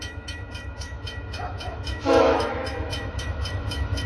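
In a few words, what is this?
train horn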